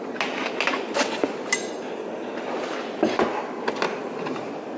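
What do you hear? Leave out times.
Desk handling sounds: scattered knocks and clicks as a laptop, a computer mouse and a tumbler are set down and handled on a wooden desk.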